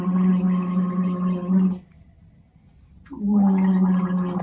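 A woman gargling furacilin solution, her voice held on one steady tone through the bubbling liquid. She stops for about a second and a half about one and a half seconds in, then gargles again.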